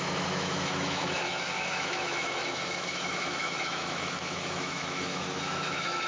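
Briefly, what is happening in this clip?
Engine of an agria 9500 remote-controlled track mower running steadily as the machine crawls through brush and weeds.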